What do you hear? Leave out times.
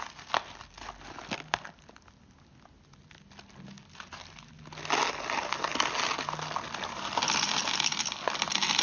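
Plastic bag of hard wax beads crinkling.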